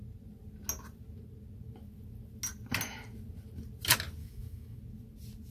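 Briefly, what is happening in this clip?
Painting supplies being handled at arm's length.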